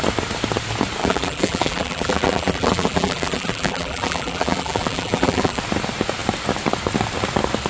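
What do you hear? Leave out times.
Heavy rain falling steadily, a dense, even spatter of drops hitting leaves and wet stone.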